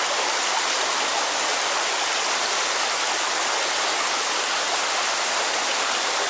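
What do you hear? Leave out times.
Mountain river water rushing and splashing over rocks in a steady hiss.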